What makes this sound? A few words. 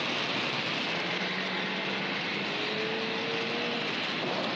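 forest fire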